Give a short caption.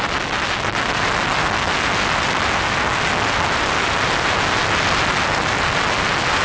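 Steady rush of wind buffeting the microphone as the camera is held out of a moving car's window.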